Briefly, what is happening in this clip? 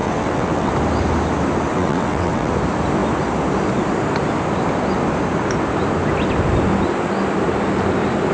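Steady outdoor river ambience: an even rushing noise with a few faint ticks, and a low rumble that comes and goes.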